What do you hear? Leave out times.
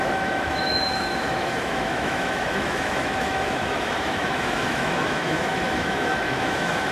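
Coal-fired 5-inch gauge live-steam model of an LNER B1 locomotive standing in steam: a steady hiss with a faint, even whine through it.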